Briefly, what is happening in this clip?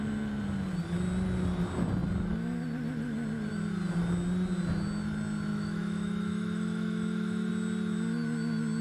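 Drone's motors and propellers buzzing, heard from the camera on board: a steady hum whose pitch dips and swells several times as it manoeuvres, with brief rushes of wind on the microphone.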